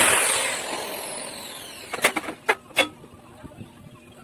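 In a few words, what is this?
angle grinder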